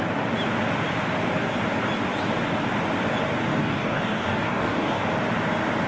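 Steady outdoor background noise, an even hiss and rumble with no distinct events.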